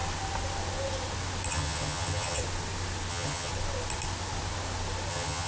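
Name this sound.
computer mouse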